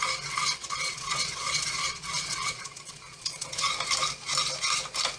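A wire whisk stirs a thickening starch-and-water mixture in a small metal saucepan, with rapid scraping and clicking against the pan. It eases off briefly about halfway through, then picks up again.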